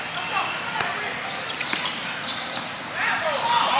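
Basketball dribbled on a hard court floor, a few bounces about a second apart, with spectators' voices and calls behind it.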